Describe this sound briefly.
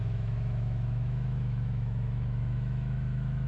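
Side-by-side UTV engines running under load as they climb a steep, rutted dirt trail.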